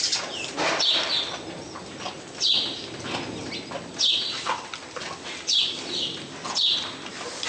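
A bird chirping repeatedly: about six short, high chirps, one every second or so.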